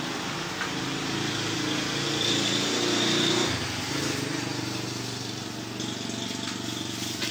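A motor vehicle's engine running on a nearby road, growing louder to a peak about three and a half seconds in and then easing off but still audible. A few faint clicks near the end.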